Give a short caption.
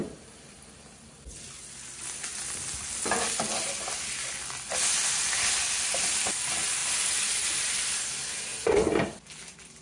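Ground beef and sliced onions sizzling in a frying pan.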